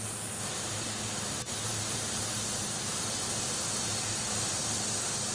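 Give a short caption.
Trumpf L3030 CO2 laser cutter cutting sheet steel.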